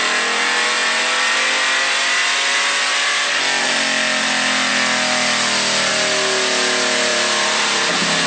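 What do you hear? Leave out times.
Supercharged stock 5.3-litre V8 of a Chevrolet Silverado making a full-throttle pull on a chassis dyno with nitrous. The engine note and the ProCharger's whine climb in pitch as the revs rise.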